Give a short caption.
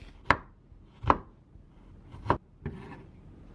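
Chef's knife slicing onion on a wooden cutting board.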